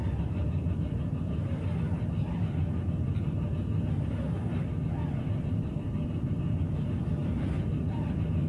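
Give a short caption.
Steady low rumble of background noise, even throughout, with faint higher sounds coming and going above it.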